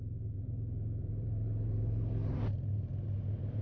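Motorcycle engines rumbling as the bikes approach, the sound growing slightly louder. There is a sudden change about two and a half seconds in.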